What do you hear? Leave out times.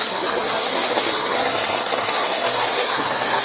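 Atlas Oryx utility helicopters hovering low: steady, loud rotor and turbine noise with no letup.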